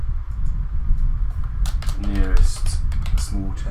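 Computer keyboard typing: a quick run of keystrokes as a word is typed in.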